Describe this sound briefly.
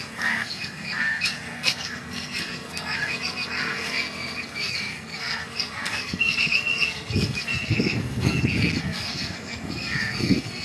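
Many birds calling and chattering in short chirps throughout.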